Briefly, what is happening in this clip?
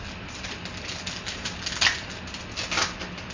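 Trading cards being slid and flipped through by hand: a run of soft, quick card clicks and rustles.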